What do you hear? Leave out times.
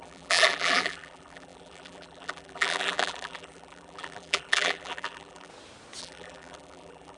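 Nylon zip tie being pulled tight through its ratchet lock around a hose.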